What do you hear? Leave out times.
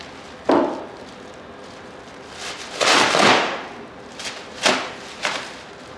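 Handling noise from objects at a table: a handful of short, sharp knocks and rustles.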